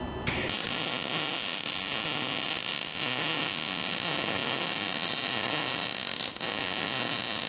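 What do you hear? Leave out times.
MIG welder laying a bead along a steel seam.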